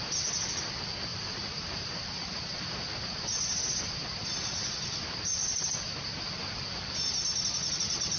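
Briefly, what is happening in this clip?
Steady high-pitched drone of insects calling.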